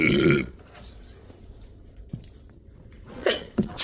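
A person's loud burp, about half a second long, just after the start.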